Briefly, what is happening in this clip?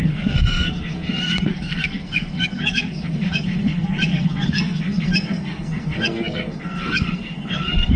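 Many birds calling at once.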